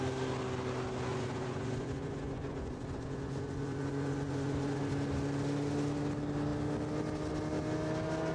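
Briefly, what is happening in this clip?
A vehicle engine running at steady revs.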